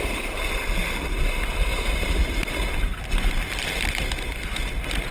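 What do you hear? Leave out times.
Volcano board sliding down a slope of loose volcanic gravel.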